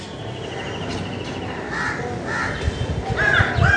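Crows cawing outdoors: a run of short, harsh caws that begins about halfway through and grows louder near the end.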